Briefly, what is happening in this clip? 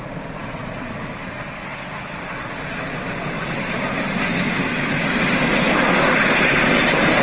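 A steam train approaching along the line.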